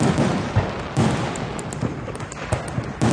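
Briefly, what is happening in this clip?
Aerial fireworks going off.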